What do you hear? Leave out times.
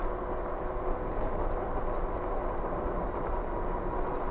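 Ride noise from a moving Lectric e-bike: a steady rush of wind and tyre noise with a faint steady hum, likely from the bike's hub motor.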